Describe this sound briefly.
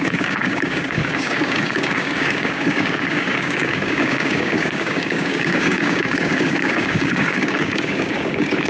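Small rubber wheels of a homemade wooden dog cart rolling over a wet, slushy road as a dog pulls it: a steady rolling rumble with a wet hiss.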